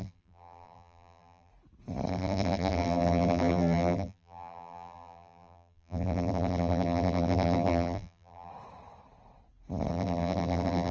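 A sleeping grey cat snoring: loud, rasping snores come about every four seconds, each lasting around two seconds, with quieter breaths in between. One snore in the middle has a brief fluttering, pitched rattle.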